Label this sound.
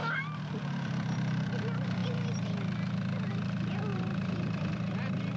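ATV engine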